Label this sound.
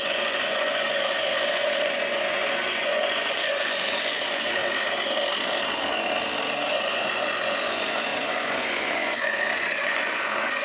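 scroll saw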